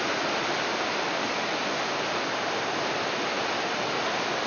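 Trick Falls (Running Eagle Falls) plunging into its pool below: a loud, steady rush of falling water.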